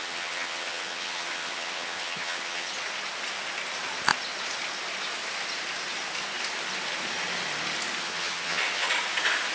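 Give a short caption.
Steady rain falling, its drops pattering on surfaces.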